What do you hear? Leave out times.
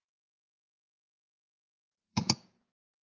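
Computer keyboard typing in two quick bursts of clicks.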